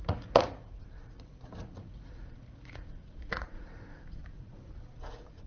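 Scattered clicks, taps and scrapes of hard plastic being handled as the diffuser dome is prised off an LED bulb. The sharpest click comes about half a second in.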